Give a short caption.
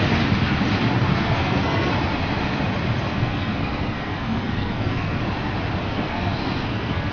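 Freight train cars rolling past on the rails.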